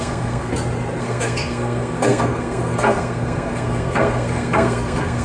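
Irregular light clicks and knocks of new window balance rods being fitted into the side track of an aluminium window frame, about seven of them spaced a second or so apart.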